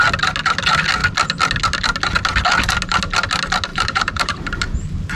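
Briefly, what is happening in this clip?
A thin rod stirring a pesticide mix inside a plastic hand-pump sprayer bottle, clattering quickly against the bottle's walls in a fast run of small clicks.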